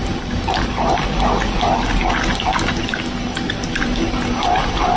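Baby monkey sucking milk from a feeding bottle: faint, rhythmic sucking and smacking about two to three times a second, with small clicks.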